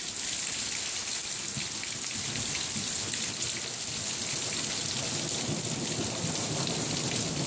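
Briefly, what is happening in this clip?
Thunderstorm: steady rain falling.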